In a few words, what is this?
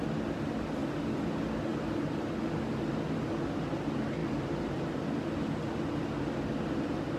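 spray booth fan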